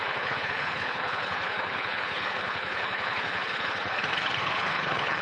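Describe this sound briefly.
Steady vehicle and traffic noise picked up by a dashcam inside a car's cabin, with no distinct events.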